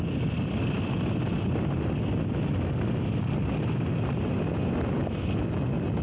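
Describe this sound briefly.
Steady wind rushing over the microphone of a motorcycle moving at speed, with the bike's engine and tyre noise underneath.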